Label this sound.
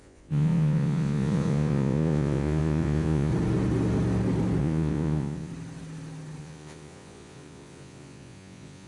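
car engine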